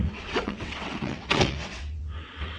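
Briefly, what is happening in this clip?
Unpacking noises from a cardboard box lined with polystyrene: scattered knocks and clicks with rustling of cardboard flaps and plastic-wrapped papers being handled.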